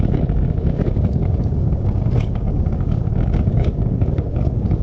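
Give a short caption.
Wind rushing over the microphone of a moving bicycle.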